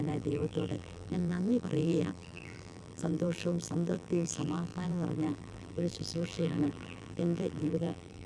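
A woman talking in Malayalam, with a steady high chirring of insects behind her voice.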